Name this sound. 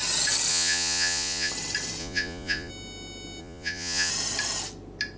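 RC truck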